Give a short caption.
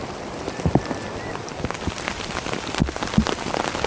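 Steady rain.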